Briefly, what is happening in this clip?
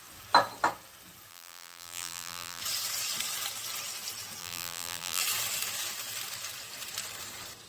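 Marinated strips of meat shawarma sizzling in hot oil in a frying pan as they are tipped in and stirred with a wooden spoon.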